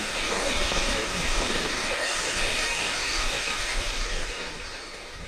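Double-paddle power mixer running steadily, its paddles churning cement repair slurry in a plastic bucket, with a few short knocks in the first two seconds.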